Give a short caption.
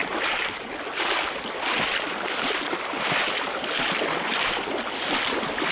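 Footsteps splashing through shallow water.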